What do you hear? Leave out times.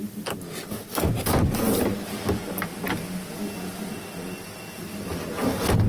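MAN truck cab roof hatch being worked by hand with its push rod: clunks and rattles of the hatch and its latch over a low steady hum.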